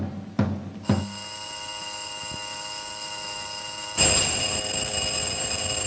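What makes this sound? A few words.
doorbell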